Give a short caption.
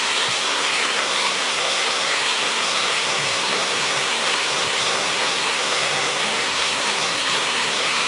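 Waterfall spilling in thin sheets over a layered rock ledge and splashing onto the rocks below.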